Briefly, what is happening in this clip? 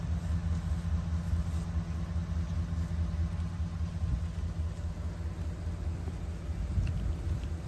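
Utility vehicle's engine idling steadily: a low, even drone.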